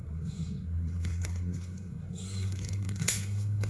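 Scissors snipping thin grey cardboard in short cuts, with one sharp click of the blades about three seconds in.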